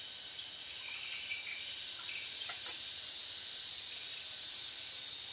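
Steady high-pitched drone of an insect chorus, with a few faint short chirps about one to three seconds in.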